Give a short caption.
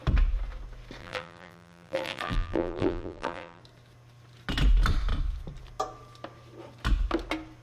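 Handling noise: a battery charger and its clamp leads being moved about on a zero-turn mower.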